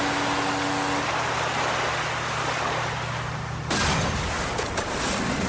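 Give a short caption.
Cargo ship's horn sounds one long steady blast over a low engine drone.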